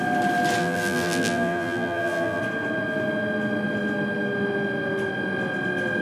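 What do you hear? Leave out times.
E129 series electric train's Toyo Denki VVVF inverter and traction motors heard from inside the car, slowing under braking. A steady high whine holds while the motor tones fall slowly in pitch.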